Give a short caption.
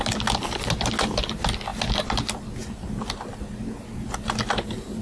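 Typing on a computer keyboard.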